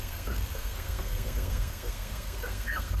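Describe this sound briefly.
Low, uneven rumble of a Jabiru light aircraft's engine idling on the ground with the propeller turning.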